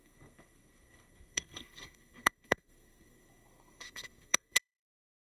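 Light rustling and a handful of sharp clicks, the last two close together, after which the sound cuts off abruptly.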